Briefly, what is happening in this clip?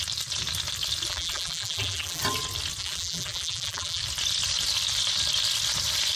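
Hot oil and melting butter sizzling steadily in a skillet.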